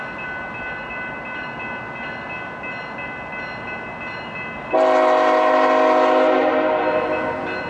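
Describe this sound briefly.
BNSF diesel locomotives hauling a coal train approach, their engines running louder as they near.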